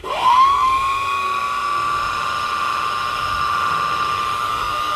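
Black & Decker Helix hand mixer switched on with a click about a quarter second in, its electric motor whine rising quickly in pitch and then running steadily as the beaters mix cake batter.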